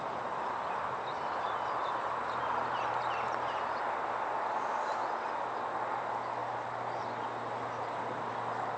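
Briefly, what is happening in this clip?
Outdoor ambience.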